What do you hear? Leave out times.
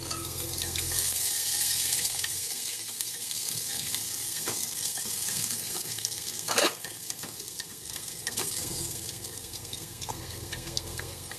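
Chopped onion, curry leaves and green chillies sizzling in hot oil in a pot as the tempering for dal rasam, stirred with a wooden spatula that scrapes and knocks against the pot.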